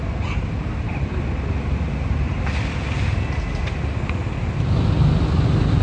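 Wind rumbling on the microphone, getting louder near the end, with one short high call that falls in pitch just after the start.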